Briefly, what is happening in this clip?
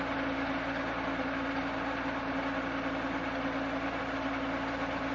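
New Holland Ghazi tractor's diesel engine running steadily under load, turning a belt-driven line shaft for two tubewell pumps, with water gushing from the delivery pipe.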